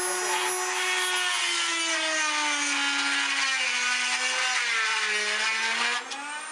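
Electric motor of a homemade bench machine whining as a thin 10 mm metal rod is pushed along a guide against its spinning disc, cutting into the rod. The whine sinks steadily in pitch under the load while a rough grinding noise grows, then climbs back quickly when the rod comes off about five and a half seconds in.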